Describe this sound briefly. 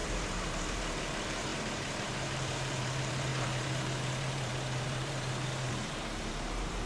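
Brandt road-rail truck's diesel engine running as it hauls a work train of gondolas past, with a steady rumble of the train rolling on the rails.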